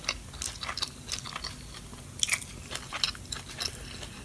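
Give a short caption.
Close-up chewing of a mouthful of Lao spicy long bean salad with sticky rice: irregular crisp crunches and wet mouth clicks.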